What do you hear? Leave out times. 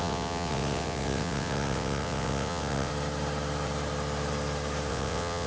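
A Cessna 172's piston engine and propeller drone steadily, heard from inside the cabin with some wind noise.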